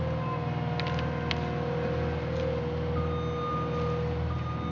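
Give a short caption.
Cat 259D compact track loader's diesel engine running steadily under work, with a steady whine over it and a few sharp knocks and snaps scattered through.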